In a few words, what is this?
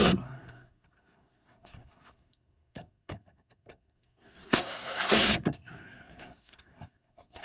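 power driver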